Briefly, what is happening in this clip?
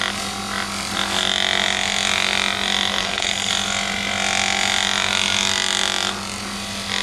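Magnessage handheld massager running with a steady electric hum while it is rubbed against a cat's fur. Scattered clicks and stretches of brushing, rustling noise come and go over the hum.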